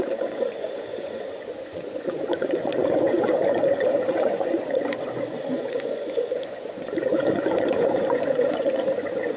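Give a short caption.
A scuba diver's regulator breathing underwater, heard through the camera housing.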